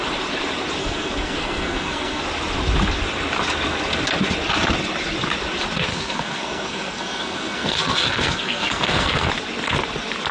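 Kittens scrambling and play-fighting on a plastic tarpaulin: irregular bursts of crinkling rustle and scrabbling claws, busiest in the last few seconds, over a steady background hiss.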